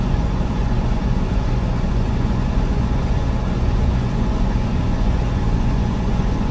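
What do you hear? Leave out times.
Semi truck's diesel engine idling: a steady low rumble that holds unchanged while the truck stands still on the scale.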